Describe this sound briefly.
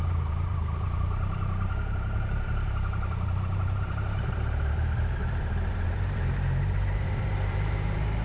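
Motorcycle engine running steadily.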